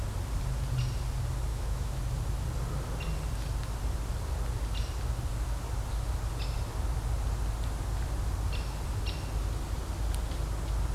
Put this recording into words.
Sommer Morgen in einem Laubwald. Vogelstimmen, ein Flugzeug überfliegt die Region und im Gestrüpp bewegt sich vorsichtig und kurz aufgeschreckt ein Reh. On a summer morning in a broadleaf forest. Bird whistles, a plane crossing the region and in the bushes the careful movements of a deer.